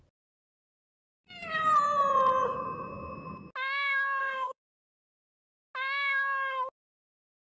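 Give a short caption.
Domestic cat meowing: two longer meows.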